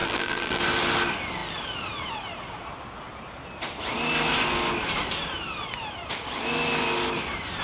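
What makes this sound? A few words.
pressure washer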